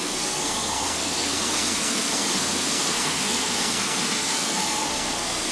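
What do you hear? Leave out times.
A 175 rpm rotary floor machine runs steadily, its motor humming while the spinning pad scrubs the carpet.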